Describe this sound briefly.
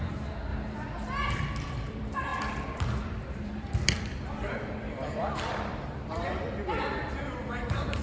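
A volleyball being struck again and again during rallies.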